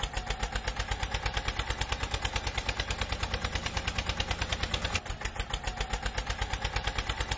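Tractor engine sound putting steadily, an even rapid beat of about ten pulses a second, with a brief hitch about five seconds in.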